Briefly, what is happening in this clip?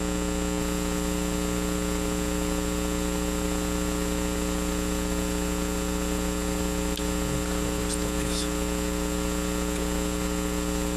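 Steady electrical mains hum, with a few faint clicks scattered through it.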